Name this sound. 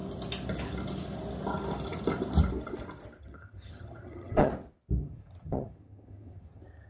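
sink tap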